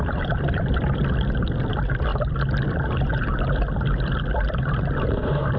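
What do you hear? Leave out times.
Muffled underwater sound: water noise with the steady low hum of an electric trolling motor running on low.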